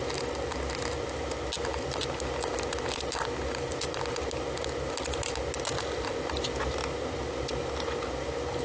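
Small sharp clicks and taps of screws, a screwdriver and hard plastic and metal gearbox parts being handled and set down on a workbench as an airsoft AK's gearbox is taken apart. The loudest click comes about one and a half seconds in, followed by scattered clusters of quick clicks.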